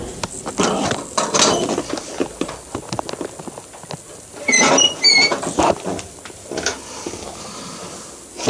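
Scattered knocks, thumps and rustling from someone moving about inside an old van body, with a sharp thump about two seconds in and the loudest one near the end. A few short high squeaks come about five seconds in.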